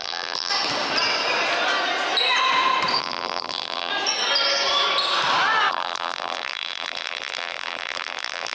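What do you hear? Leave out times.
Basketball game sounds in an echoing gym: sneakers squeaking on the court and the ball bouncing, mixed with players' and spectators' voices.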